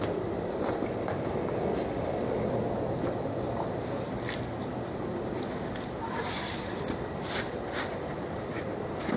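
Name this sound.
log splitter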